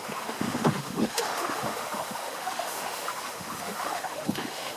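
Water slapping and gurgling irregularly against the hull of a canoe moving under sail through choppy water, with light wind in the background.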